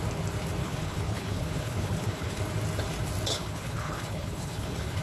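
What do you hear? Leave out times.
Shallots and a ground chili-garlic spice paste with dried shrimp sizzling in hot oil in a pan, stirred with a spatula that scrapes and knocks against the pan now and then. Under it runs the steady low hum of a kitchen smoke extractor.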